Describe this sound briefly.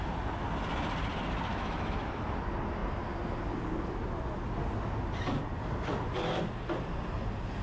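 City street traffic: a steady low rumble of passing vehicles.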